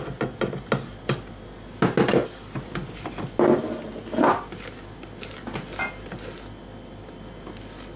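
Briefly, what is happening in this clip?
Irregular clacks and scrapes of a plastic spatula against a Thermomix's stainless steel bowl as thick mustard paste is scraped down.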